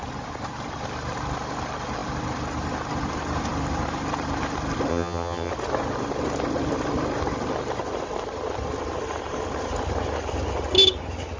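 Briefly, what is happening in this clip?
Small motorcycle engine running steadily at road speed, with wind and road noise.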